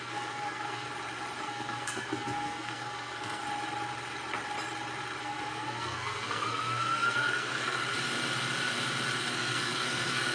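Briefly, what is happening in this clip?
Electric stand mixer motor whirring steadily as it beats egg-white protein batter on low speed.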